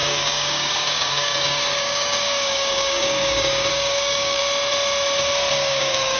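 Oshima K550 550 W corded hammer drill running in concrete (hammer) mode with its masonry bit boring into a concrete block. It makes a steady, loud whine over a dense, even grinding noise.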